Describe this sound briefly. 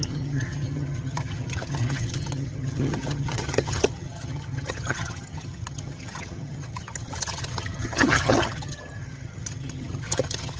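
Hands sloshing and squelching through thin red mud slurry in a plastic tub, mashing a soft lump of red dirt, with irregular wet splats and clicks.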